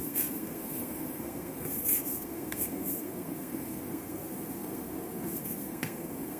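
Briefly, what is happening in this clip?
Chalk writing on a chalkboard: short scratchy strokes and a few sharp taps, scattered irregularly, over a steady low background hum.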